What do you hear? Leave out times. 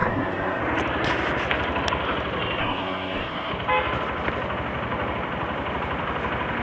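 Motorcycle riding through city traffic.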